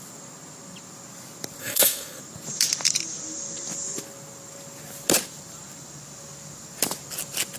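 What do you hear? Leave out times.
Scattered sharp clicks and knocks.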